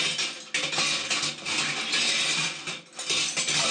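Dishes and cutlery clattering in a kitchen, over a continuous rushing noise that drops out briefly a few times.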